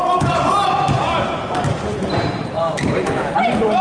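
A basketball bouncing on an indoor court, several sharp bounces spread through the moment, under the shouting voices of players and spectators.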